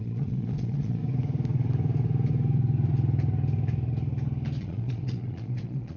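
A motor vehicle's engine passing by, a low hum that grows louder to a peak about halfway through and then fades away, with a few light clicks near the end.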